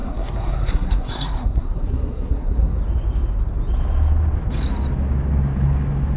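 Small songbirds chirping in short high calls, a few about half a second in and more around three and a half to four and a half seconds in, over a steady low rumble.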